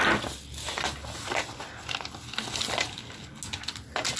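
Paper gift bag rustling and crinkling as hands handle it and rummage inside, with a loud burst of rustling at the start, faint crackles in between, and another loud rustle near the end.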